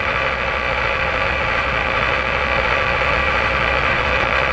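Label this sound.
buzz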